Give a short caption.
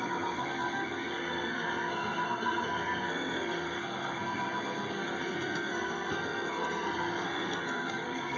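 SeeMeCNC Orion delta 3D printer running a print: its stepper motors whine in tones that swell and fade as the head moves, over a steady hiss.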